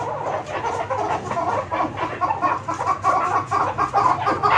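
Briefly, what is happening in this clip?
Chukar partridges calling.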